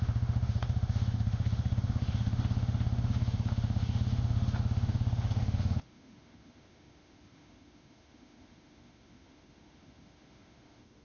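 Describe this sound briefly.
Single-cylinder TVS Apache motorcycle engine pulling away and running up a rough dirt track.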